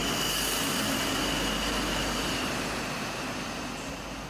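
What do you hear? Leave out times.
High Speed Train pulling away: coaches rolling past with a steady high whine over the rumble.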